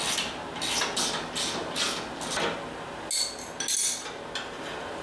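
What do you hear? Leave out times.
Hand tools working metal on a lawn tractor's rear hydrostatic transaxle as it is unbolted for removal.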